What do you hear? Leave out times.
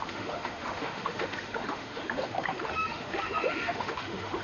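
Air from a converted refrigerator compressor bubbling up through ore slurry in a bucket froth-flotation cell: a dense crackling gurgle of frothing bubbles.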